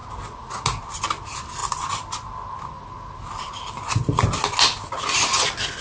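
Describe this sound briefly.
Hands handling stiff cardstock: faint rustling and scraping of the card.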